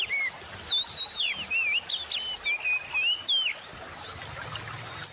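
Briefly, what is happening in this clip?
A songbird singing a rapid run of slurred whistled notes that sweep up and down.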